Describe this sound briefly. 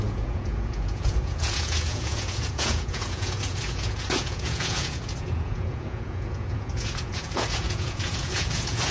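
Clothing packed in plastic bags rustling and crinkling as the packs are handled and sorted, with a few sharp crackles of the plastic.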